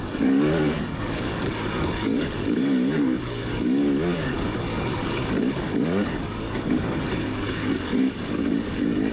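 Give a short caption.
KTM 250 dirt bike engine, heard from on the bike, revving up and falling back over and over as the throttle is worked through tight singletrack turns, with short knocks from the bike over rough ground.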